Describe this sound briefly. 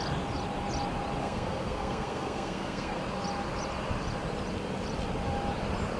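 Steady distant jet airliner engine noise: a low rumble with a thin constant whine.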